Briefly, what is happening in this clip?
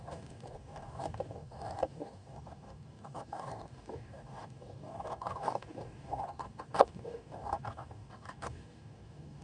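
Knife cutting and splitting thin sticks of dry firewood: a series of short scraping, crackling strokes.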